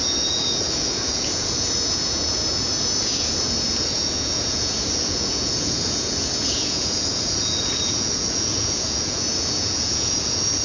Cicadas and other birds at Parque da Cantareira